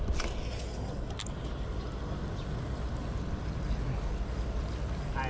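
Steady low rumble of wind on an action camera's microphone, with three sharp clicks in the first second and a half as a lure is cast with a baitcasting rod and reel. A brief faint voice comes near the end.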